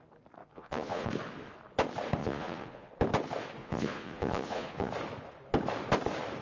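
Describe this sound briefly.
Semi-automatic rifle fired in rapid strings of shots, several dozen in all, each shot with a short echo.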